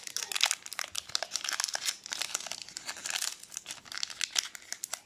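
Foil-lined plastic wrapper of a Magic: The Gathering booster pack crinkling and crackling as it is worked open by hand, a rapid, irregular run of crackles.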